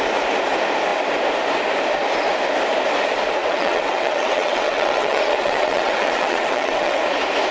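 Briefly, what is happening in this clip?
Steady running noise of a steam-hauled passenger train at speed, heard from an open coach window: an even rush of wheels on rail and passing air.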